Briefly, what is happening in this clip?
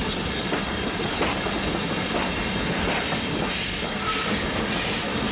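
A steam train passing slowly: S&DJR 7F 2-8-0 No.88 and its coaches, with a steady hiss of steam and the carriage wheels clicking over the rail joints.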